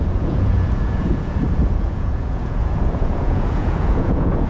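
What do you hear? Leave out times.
Wind buffeting the microphone in a storm, a steady rush with heavy low rumble, over city street traffic noise.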